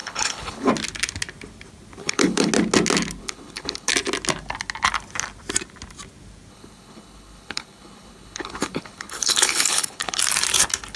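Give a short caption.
Slime being squeezed out of plastic containers and pressed into a glass dish.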